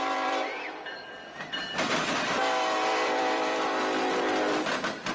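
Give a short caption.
Norfolk Southern diesel locomotive's multi-chime air horn blowing several long blasts as the freight train approaches.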